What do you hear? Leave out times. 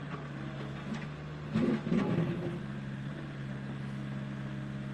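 Huina 1593 RC excavator's electric motors and gearboxes whining steadily as it works.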